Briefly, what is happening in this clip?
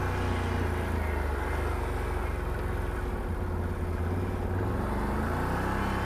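Can-Am Renegade 1000 XMR ATV's V-twin engine running at trail speed, its pitch rising and falling a few times as the throttle is worked, with a steady whine under it.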